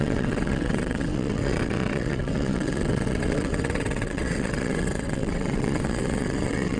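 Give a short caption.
Two-stroke Yamaha motorcycle engine ridden on the road.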